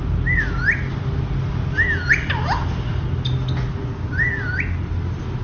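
Alexandrine parakeet whistling the same short phrase three times, each note dipping and then rising, with a short falling call after the second whistle.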